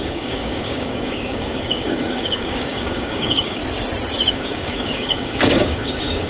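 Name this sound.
finch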